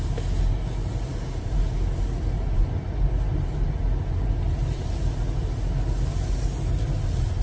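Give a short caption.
Low, steady rumble of a car's engine and tyres heard from inside the cabin while driving.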